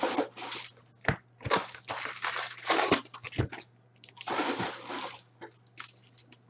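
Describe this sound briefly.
Foil wrappers of 2018-19 Upper Deck Artifacts hockey card packs crinkling and tearing in irregular bursts as the packs are handled and ripped open, with a couple of sharp knocks of packs set down on the table.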